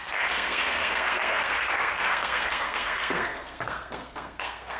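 Audience applauding, thinning out after about three seconds to a few scattered claps.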